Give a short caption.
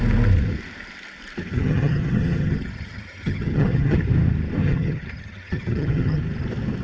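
Yamaha Wave Venture 1100 jet ski's three-cylinder two-stroke engine running on the water.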